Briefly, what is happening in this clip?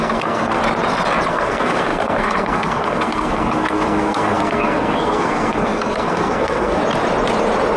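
A 7¼-inch gauge miniature railway train running along its track, its wheels clicking sharply and irregularly over the rails over a steady running noise.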